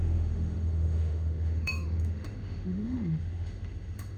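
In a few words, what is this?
utensil on bowl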